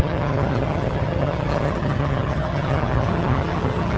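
Steady outdoor background noise, heaviest in the low end, as of a walk in a city; a short faint voice-like sound comes through about three and a half seconds in.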